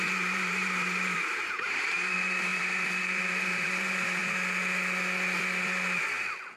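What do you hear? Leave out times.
Stihl electric chainsaw running at a steady high pitch while carving wood.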